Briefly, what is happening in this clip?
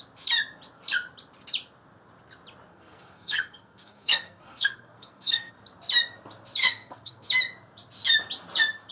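Young black-chested buzzard-eagle (Chilean eagle) calling over and over.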